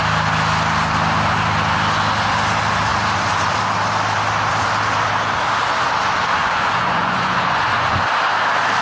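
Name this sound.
jet airliner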